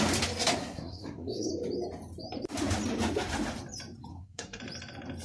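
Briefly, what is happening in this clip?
A flock of domestic Runt (Roman) pigeons cooing together in their loft, a continuous overlapping low warble.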